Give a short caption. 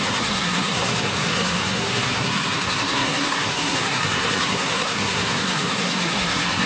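1973 Triumph TR6's straight-six engine idling steadily with its air cleaners off, running while the airflow through its twin carburettors is checked for balance.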